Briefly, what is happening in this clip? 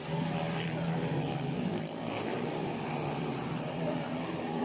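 Several speedway motorcycles racing together, their 500 cc single-cylinder methanol engines running hard at high revs, the overlapping engine notes shifting in pitch as the bikes slide through the bend.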